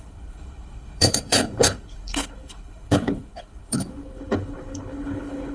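Pieces of pork and whole spices such as cinnamon stick dropped one by one into an empty stainless-steel pot, about seven separate knocks and clinks on the metal bottom.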